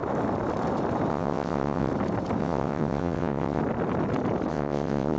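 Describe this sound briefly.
A steering sled's runners sliding fast over packed snow down a hill, a steady scraping rush mixed with wind buffeting the microphone.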